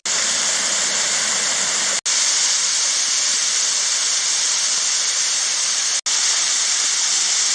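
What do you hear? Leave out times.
Waterfall cascading over rock ledges into a pool, a steady rushing of water.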